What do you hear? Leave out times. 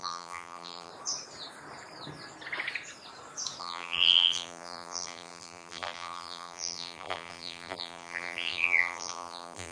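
Wild birds calling and chirping in short, irregular bursts, some notes gliding up or down, over a faint steady insect drone.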